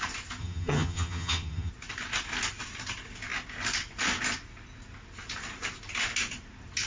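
Light taps and clinks of a spoon against ceramic bowls and plates as wonton filling is scooped onto wrappers, scattered through, with one dull thump about half a second in.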